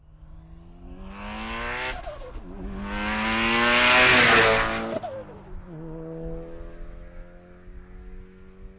Subaru Impreza STI near drive around to the right
impreza, near, Subaru